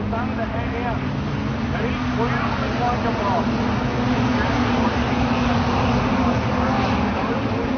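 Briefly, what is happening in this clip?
Several street stock race cars running laps of a dirt speedway oval, engines rising and falling in pitch as they pass, with an indistinct voice over the top.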